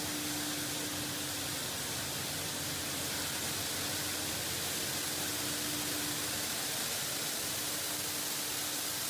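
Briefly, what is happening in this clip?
Rigid PE/PP plastic washing line running.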